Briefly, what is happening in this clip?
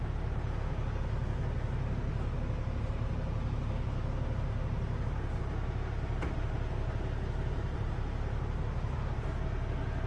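Steady low rumble of a semi truck's diesel engine idling, heard from inside the cab.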